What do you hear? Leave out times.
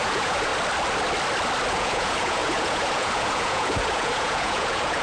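Loud, steady rush of splashing water from pool water features: fountain jets, bubblers and a spa spillover.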